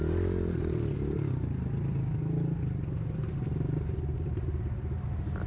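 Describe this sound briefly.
Small single-cylinder pit bike engine running under the rider, its pitch rising and falling over and over as the throttle is worked on and off.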